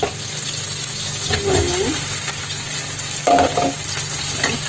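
Pre-boiled pork rib pieces going into a hot steel wok of oil with ginger, shallots, garlic and chillies, sizzling steadily as a wooden spatula stirs. A sharp knock about three and a half seconds in is the loudest sound, as the meat lands in the wok.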